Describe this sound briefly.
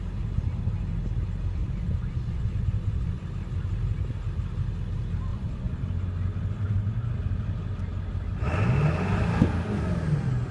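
Ford 7.3 Powerstroke V8 turbo diesel idling steadily, heard from inside the truck's cab.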